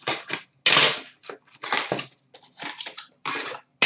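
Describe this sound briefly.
Hands unpacking an Upper Deck The Cup hockey card box: cardboard and packaging rustling and scraping in irregular bursts, with clacks and knocks as the metal tin is slid out and its lid opened.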